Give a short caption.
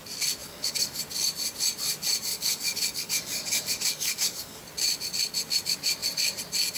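A handheld file rasping over dry, flaking psoriasis scales on the skin of the leg, stroke after stroke.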